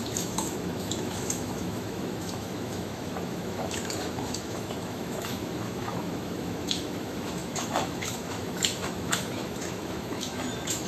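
Fingers mixing and squeezing soft, mushy rice on a steel plate, with eating sounds: faint wet squishes and scattered small clicks over a steady background hiss.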